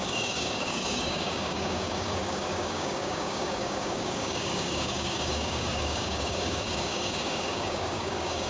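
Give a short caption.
Breton KFT 3600 slab polishing machine running, its polishing heads grinding a limestone slab with a steady industrial rush. A high squealing hiss comes and goes several times.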